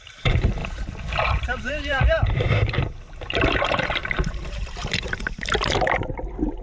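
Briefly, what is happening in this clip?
Seawater churning and splashing around a waterproofed GoPro action camera as it plunges into shallow sea.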